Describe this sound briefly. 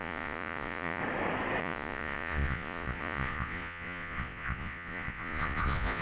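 KTM 530 enduro bike's single-cylinder four-stroke engine running on a rocky forest trail, heard through the wind rushing over a helmet camera, with knocks from the bike jolting over rough ground.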